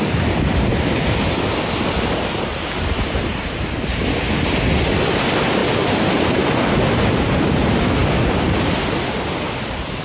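Ocean shore break: waves breaking and washing up the beach in a continuous rushing surf, swelling loudest a little past halfway and then easing off.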